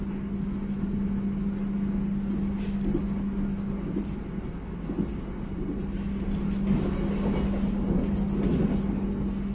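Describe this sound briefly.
Passenger train running: a steady low rumble with a constant hum and scattered clicks and knocks.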